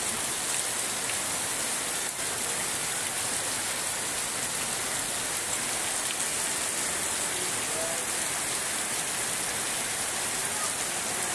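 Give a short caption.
Heavy rain falling steadily onto wet ground and puddles, an even, unbroken hiss.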